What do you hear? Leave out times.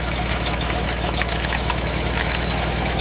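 Tractor engine running steadily, driving a PTO-powered screw log splitter as its cone screw bores into a log.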